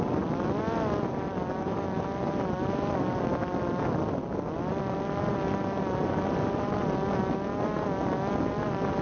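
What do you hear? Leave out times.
Parrot Disco drone's electric motor and pusher propeller whining over wind rush on the microphone.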